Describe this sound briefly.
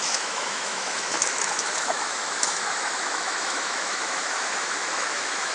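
Steady rush of water from a nearby waterfall and stream.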